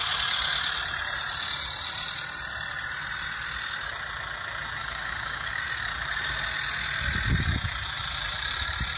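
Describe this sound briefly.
Radio-controlled scale model tractor running steadily as it pushes through undergrowth.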